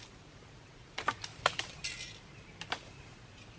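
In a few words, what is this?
bow saw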